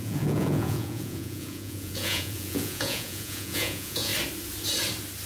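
Slotted metal spatula stirring and turning fried rice in a wok, scraping the pan about every half second while the rice sizzles. A sharp clank of spatula on wok right at the start is the loudest sound.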